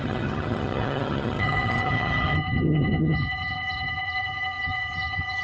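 A steady outdoor rush of noise, then about a second and a half in a railway level-crossing warning bell starts ringing steadily and keeps on. A brief loud low rumble breaks in around the three-second mark.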